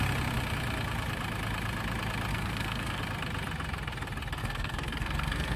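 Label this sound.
tractor engine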